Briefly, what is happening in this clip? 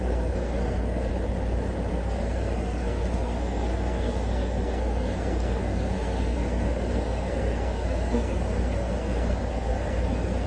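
A swarm of flies buzzing steadily while they feed on chicken bones.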